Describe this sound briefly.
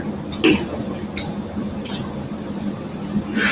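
Eating sounds.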